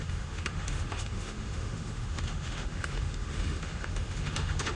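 Scattered light clicks and rustles as an e-bike's aluminium motor controller and its cables are handled and worked out of the frame bay, over a steady low rumble.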